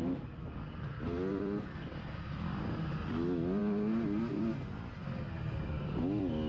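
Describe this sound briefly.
Dirt bike engine revving up and dropping back again and again as the throttle is opened and closed.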